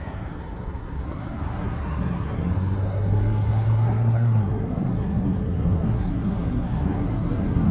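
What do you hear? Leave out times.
City street traffic rushing steadily past.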